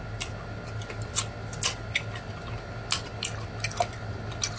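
A man chewing a mouthful of fried food with his mouth closed: faint, irregularly spaced crunches and mouth clicks, the sharpest about one and a half and two and a half seconds in.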